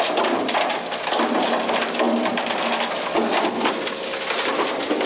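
Chunks of hardened concrete, chipped off the mixing fins, tumbling and rattling inside a concrete mixer truck's rotating drum as it discharges them. It is a loud, continuous clatter of rock on steel.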